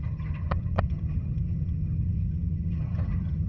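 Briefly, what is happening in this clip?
Party fishing boat's engine running steadily with a low drone, under scattered clicks and knocks.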